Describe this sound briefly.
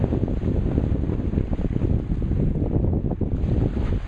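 Wind buffeting the microphone: a steady low rumble that rises and falls in gusts.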